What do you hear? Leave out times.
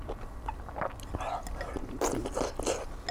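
Close-miked eating sounds.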